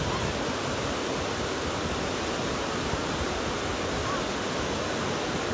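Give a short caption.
Surf breaking and washing up a sandy shore, a steady rushing noise.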